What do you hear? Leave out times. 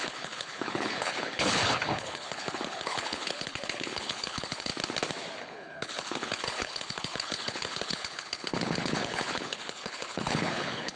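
Staged battle gunfire effects.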